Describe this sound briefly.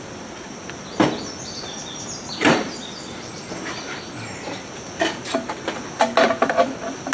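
Gutter downspout section being handled and fitted together.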